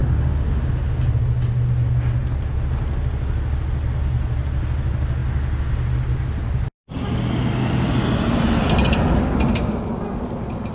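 A car driving in city traffic: a steady low engine and road rumble. It drops out abruptly for a moment about six and a half seconds in, then carries on and fades toward the end.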